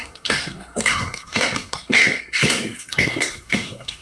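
Footsteps on a hard floor at a walking pace, about two sharp taps a second.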